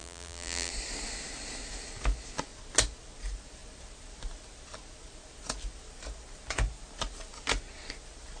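A stack of 2016 Panini Prizm football cards being flipped through by hand, giving scattered sharp clicks and taps as cards are pushed off the stack, with a short hiss about half a second in.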